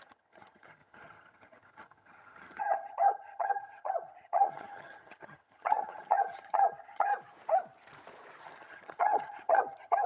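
Coon-hunting dog barking treed: three quick runs of short, sharp chop barks, about two or three a second, the sign it has game up a tree.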